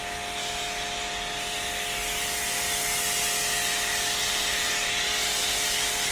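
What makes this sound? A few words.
power tool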